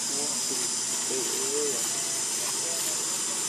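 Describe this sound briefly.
Steady outdoor forest ambience.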